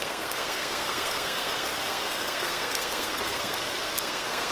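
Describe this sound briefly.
Steady rain falling on an outdoor deck and trees, a dense even hiss that grows gradually a little louder.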